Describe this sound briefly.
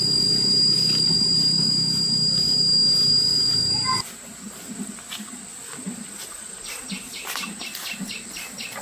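Outdoor rural ambience.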